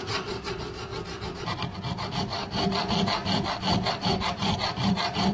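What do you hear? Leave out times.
A hand file rasping across the brass body of an antique lighter in quick back-and-forth strokes.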